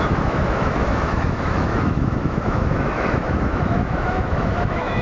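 Wind buffeting the microphone over the rush of sea surf, a loud steady rumble. A steady pitched tone with several overtones comes in near the end.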